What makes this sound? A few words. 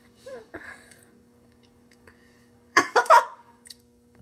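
laughter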